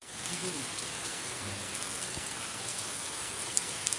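Rain pouring onto a flooded street: a steady hiss of rain hitting standing water, with scattered sharp drop splashes.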